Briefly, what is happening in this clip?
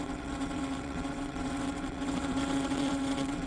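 Suzuki RV125 VanVan's single-cylinder four-stroke engine under way, heard from the moving bike.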